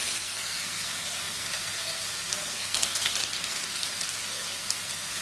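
Chopped vegetables sizzling in hot oil in a kadai, a steady hiss, with a few quick crackles about two and a half seconds in.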